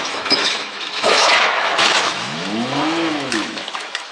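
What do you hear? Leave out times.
Car crash.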